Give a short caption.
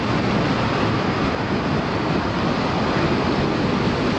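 Heavy wind rushing over an outside-mounted camera on a moving pickup truck, a steady roar with road noise underneath.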